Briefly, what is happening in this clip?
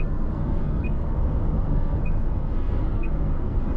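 Steady road and engine noise of a car cruising on a highway, heard from inside the cabin, with a few other vehicles rushing past. A faint regular ticking runs underneath.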